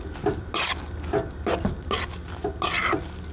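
A metal spoon scraping and clicking against a stainless steel mixing bowl as it stirs a crumbly couscous, feta and egg mixture, in uneven strokes two or three a second.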